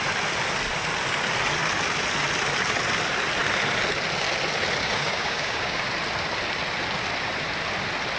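Steady rushing of flowing water, a stream or river running continuously without change.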